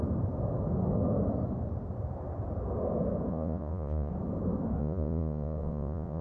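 Airbus A320 jet on final approach with landing gear down, its engines giving a steady low rumble that swells and eases every couple of seconds.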